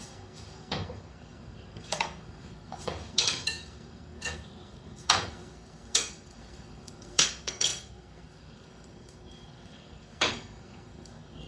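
A metal spoon clinking and scraping in a stainless steel frying pan while a chapati is laid in and cooks: about a dozen sharp, irregular clinks and knocks, a few ringing briefly.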